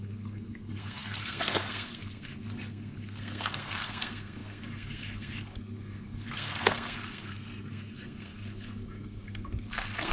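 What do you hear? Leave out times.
Water sloshing and trickling against a kayak.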